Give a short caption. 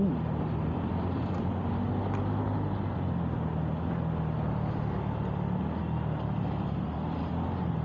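Motorcycle engine running at road speed, with wind and road noise, heard from the riding bike itself; its hum drifts up and down in pitch as the speed changes.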